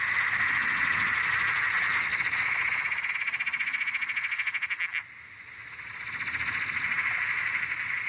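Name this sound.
animal call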